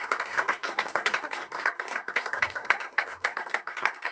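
Audience applauding: many hand claps together.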